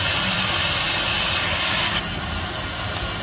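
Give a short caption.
Band saw cutting a thin wooden panel.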